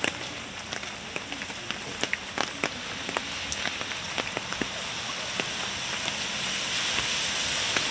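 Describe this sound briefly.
Steady rain falling on wet pavement, with scattered sharp drop taps.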